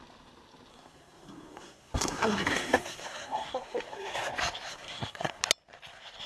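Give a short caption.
Mountain bike rolling fast over a dirt forest trail, picked up by a camera mounted on the bike: tyre rumble, rattling and wind noise with many sharp knocks.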